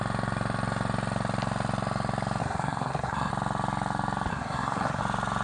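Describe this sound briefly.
Lifan small single-cylinder petrol engine driving a centrifugal water pump, running steadily.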